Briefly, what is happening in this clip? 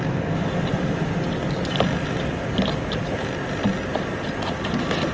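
Southern yellow-billed hornbill tapping its bill against a car's wing mirror and window glass, pecking at its own reflection.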